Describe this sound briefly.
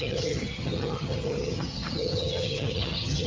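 Outdoor birdsong: several small birds chirping and singing high, with a lower, repeated cooing phrase of a pigeon several times through.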